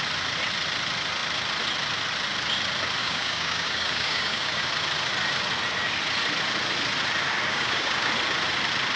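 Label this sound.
traffic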